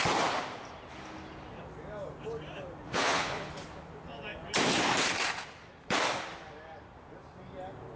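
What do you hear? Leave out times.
Rifle shots from several shooters on a firing line, each a sharp crack with a ringing tail.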